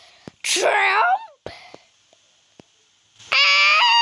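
A person's voice: a short, wavering, sharp cry about a second in, then a long held scream that starts near the end and sinks slightly in pitch.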